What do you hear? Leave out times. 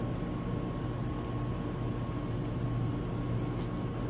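Steady machinery hum with a thin high whine.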